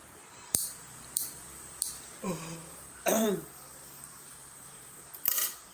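Metal fingernail clipper snipping nails: sharp clicks, three in the first two seconds and a double click near the end. In between, two short vocal noises from the person, the second, at about three and a half seconds, the loudest and falling in pitch.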